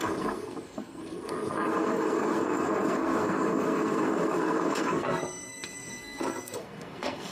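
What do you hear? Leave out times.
Milling machine spindle power-tapping a drilled hole: a quick run of light clicks.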